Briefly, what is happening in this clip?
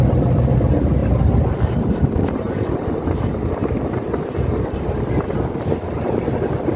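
Passenger ferry's engines droning steadily, with wind buffeting the microphone.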